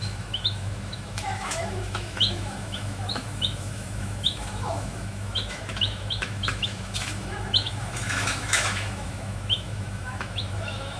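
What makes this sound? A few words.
chick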